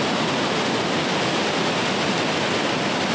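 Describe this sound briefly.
Low, wide waterfall pouring over a rock ledge into a churning pool: a steady, even rush of falling water.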